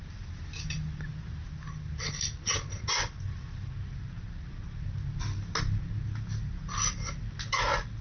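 Metal spatula scraping and clinking against a steel frying pan while scooping out saucy shrimp, in short clusters of clinks, the loudest about two and a half seconds in and again near the end.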